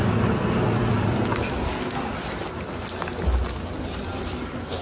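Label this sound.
elevator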